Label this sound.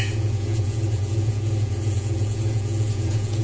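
cardboard box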